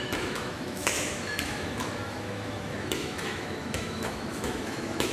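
Irregular sharp taps and knocks, about a dozen, some leaving a short metallic ring.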